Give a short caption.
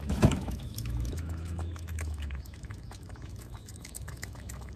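Cats eating, chewing their food with many small, quick clicks.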